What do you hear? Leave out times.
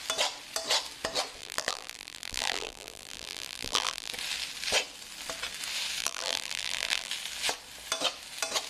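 Fried rice sizzling in a steel wok while a metal spatula stirs and tosses it, with frequent irregular clacks and scrapes of the spatula against the pan.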